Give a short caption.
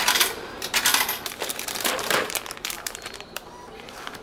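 A hand pushing through a vending machine's plastic take-out flap and pulling out the purchased item.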